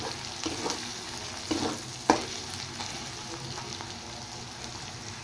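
Chopped onion, garlic and ginger sizzling in hot oil in a metal wok while a metal spatula stirs them, with a few sharp scrapes and taps of the spatula on the pan, the loudest about two seconds in.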